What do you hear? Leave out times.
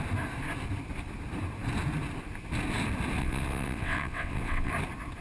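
Rustling and scuffing of a hiker's clothing and gear close to the microphone as he climbs through sand and brush, broken by several sharp clicks and knocks.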